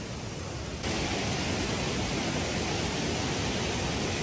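Steady rushing water of a waterfall, an even hiss with a deep low rumble, which gets louder about a second in.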